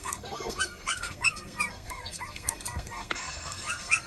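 Newborn puppies squeaking and whimpering while they nurse: a faint, rapid run of short high squeaks, several a second.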